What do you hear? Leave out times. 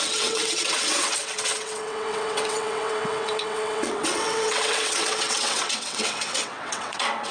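Lockwood Mammoth recycling compactor crushing glass bottles: a steady motor hum with cracking and clinking of breaking glass.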